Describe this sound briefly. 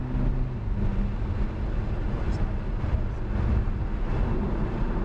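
Nissan GT-R's twin-turbo V6 pulling under throttle, heard from inside the cabin over heavy road and wind noise.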